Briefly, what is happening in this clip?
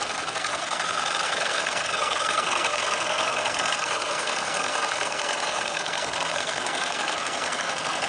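Old Kubota single-cylinder diesel engine on a walk-behind hand tractor, running steadily under load while levelling a flooded rice field.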